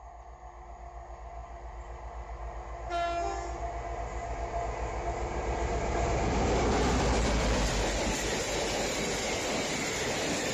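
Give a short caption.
A train approaching and passing.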